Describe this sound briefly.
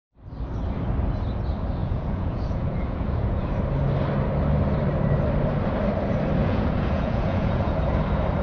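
Outdoor street ambience on an action camera: steady wind rumble on the microphone with traffic noise.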